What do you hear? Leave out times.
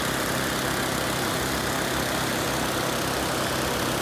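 Hot-air balloon propane burner firing with a continuous roar, over the steady running of a small petrol engine, the inflator fan filling a neighbouring balloon.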